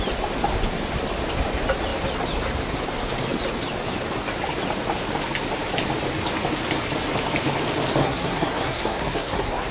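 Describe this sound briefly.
Steady rain falling on trees, leaves and the ground, an even hiss.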